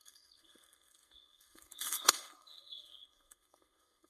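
Footsteps on dry leaf litter with faint scattered rustles, and one loud crunching rustle with a sharp snap about two seconds in. A small bird chirps briefly just after it.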